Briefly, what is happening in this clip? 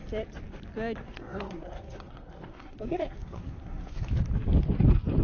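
Action camera strapped to a running Siberian Husky.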